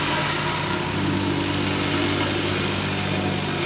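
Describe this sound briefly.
An engine running steadily at a constant speed.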